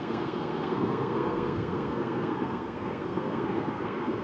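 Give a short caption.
Breaded mountain oysters deep-frying in a skillet of hot oil on a propane burner.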